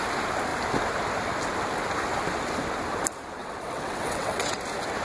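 Steady rushing of a fast-flowing river over cobbles, with a single short click about three seconds in, after which the water is a little quieter.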